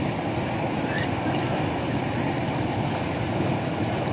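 Steady rush of turbulent canal water pouring out from under a bridge and churning downstream.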